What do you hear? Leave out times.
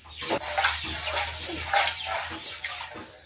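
Chickens clucking faintly, in short scattered calls, with a few light knocks.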